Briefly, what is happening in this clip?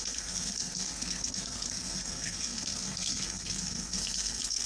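Tap water running steadily from a kitchen faucet into a stainless steel sink, splashing over hands rinsing a piece of raw meat under the stream.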